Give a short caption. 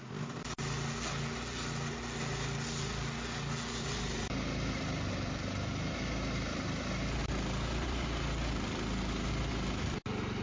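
Small petrol engine of a walk-behind stump grinder running hard while its cutter wheel grinds into a tree stump.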